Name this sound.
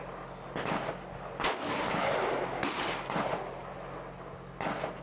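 revolver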